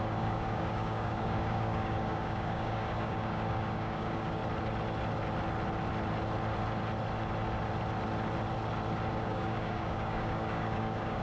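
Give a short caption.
1999 Mercury 25 hp two-stroke outboard running steadily at speed, with the wake's water rushing behind the boat. The engine note holds an even pitch throughout.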